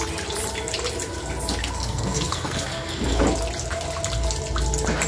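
Water running and trickling steadily, with a few faint knocks.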